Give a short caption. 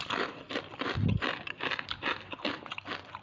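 A person biting into and chewing crispy rempeyek, a fried rice-flour cracker studded with fried grasshoppers.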